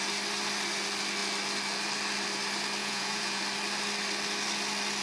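Countertop blender motor running steadily at one speed, churning a liquid fruit mixture in its glass jar, with a steady whirring hum.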